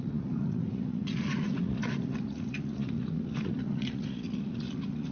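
A person chewing food, with clicks and scrapes of a plastic fork in a takeout bowl from about a second in, over a steady low hum inside a car.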